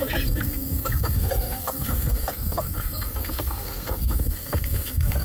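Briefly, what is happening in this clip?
A flock of backyard chickens clucking and calling as they feed, many short scattered clucks and calls from several birds at once over a low rumble.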